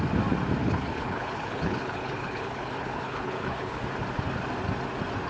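Hunslet 0-4-0 diesel-mechanical shunting locomotive's engine running steadily as it moves slowly along the narrow-gauge track.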